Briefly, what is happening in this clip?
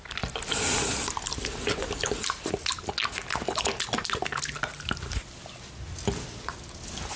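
Close-miked wet mouth sounds of licking and sucking a hard candy cane, a dense run of smacks and sticky clicks.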